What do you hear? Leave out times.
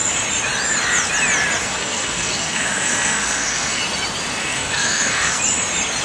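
Birds chirping over a steady background hiss, many quick high chirps.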